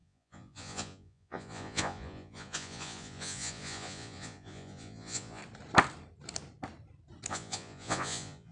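Glossy coated-paper pages of a large art album being turned one after another: soft swishes and rustles with several sharp paper snaps, the loudest about five and a half seconds in.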